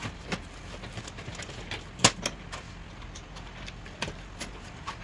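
Scattered light metal clicks and knocks as a gear on a steel shaft is handled and set in a bench vise, with one sharper knock about one and a half seconds in; the angle grinder is not running.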